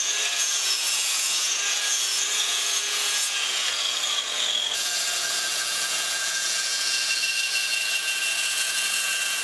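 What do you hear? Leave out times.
Power saws cutting spalted beech: a sliding mitre saw crosscutting a thick board.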